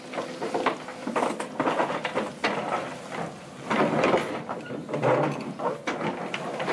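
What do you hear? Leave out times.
Excavator bucket working rocky soil and stones in a steel-sided hold: rocks clattering and grinding against the steel in irregular knocks and rumbles, over a faint steady engine hum.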